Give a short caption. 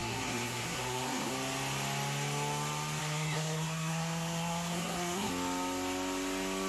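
Samand Soren's XU7 1.8-litre four-cylinder engine, fitted with aftermarket headers, at full throttle on a chassis dyno during a power run, its revs climbing steadily through the gears' pull toward the top of the rev range.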